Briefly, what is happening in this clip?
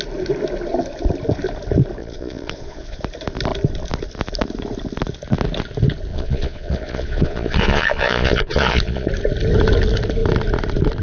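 Muffled underwater sound through an action camera's waterproof housing.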